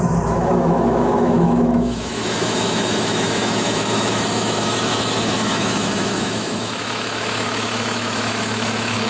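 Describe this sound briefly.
Logosol B751 Pro band sawmill running steadily, its blade cutting lengthwise through a large spruce log.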